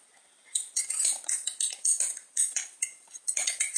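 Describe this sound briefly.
A metal coffee spoon stirring cream in a small glass jar, with rapid clinking and scraping against the glass.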